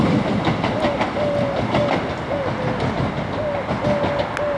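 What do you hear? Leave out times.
Electric multiple unit pulling away along the platform, its traction motors giving a stack of whining tones that climb slowly in pitch as it gathers speed.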